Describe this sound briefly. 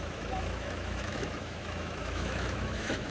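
A vehicle's engine running steadily with a low, even rumble.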